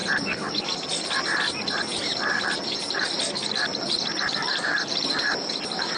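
Outdoor animal chorus: a steady, high insect drone with short, sharp chirping calls repeating irregularly over it, a few each second.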